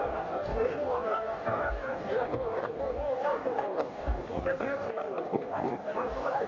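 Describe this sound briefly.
Men's voices shouting and calling over one another, loud and steady throughout, with a few dull low thumps mixed in.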